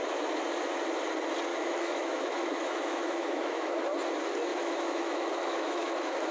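Several large diesel coaches idling together in one steady drone, with a constant hum.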